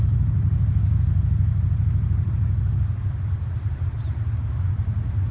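Wind buffeting the microphone, a loud, uneven low rumble, over the steady rush of the Stanislaus River running high and fast.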